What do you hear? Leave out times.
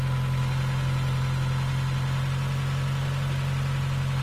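NA Mazda Miata's inline-four engine idling just after a cold start, running on freshly installed hydraulic lifters, with the lifter tick pretty much gone.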